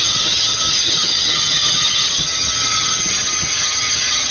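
Angle grinder with a thin cut-off disc cutting into the weld seam of a steel pipe joint. It makes a steady, high-pitched grinding sound, cutting out a weld defect found on a radiographic test so it can be repaired.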